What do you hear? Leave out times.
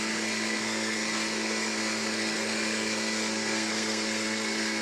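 Upright vacuum cleaner running with a loud, steady motor drone.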